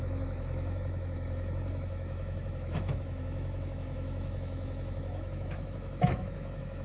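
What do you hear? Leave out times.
JCB 3DX backhoe loader's diesel engine running steadily under load while the backhoe arm pushes soil, with a steady hum above the engine note. Three sharp knocks stand out.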